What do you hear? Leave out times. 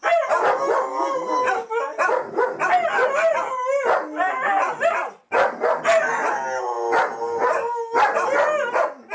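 Several dogs howling together in an overlapping chorus, a husky-type dog among them.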